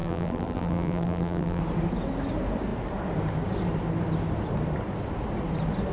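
Steady low engine-like hum over a rushing background noise, with faint short high chirps now and then.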